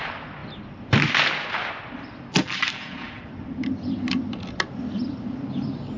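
A .25-calibre Cattleman M1 air rifle firing a steady string of shots, each a sharp crack with a short echo. One rings out as the sound opens, another about a second in, and another near two and a half seconds in. A few light clicks follow a second or two later.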